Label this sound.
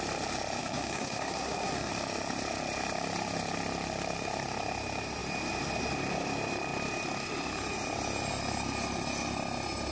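helicopter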